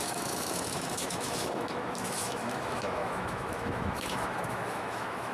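Cardboard and plastic-bagged parts rustling and knocking as hands work at a taped cardboard sleeve inside a parts box, with one sharp click a little past four seconds in. Steady wind noise on the microphone underneath.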